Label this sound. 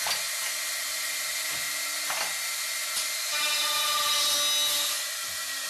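drilling machine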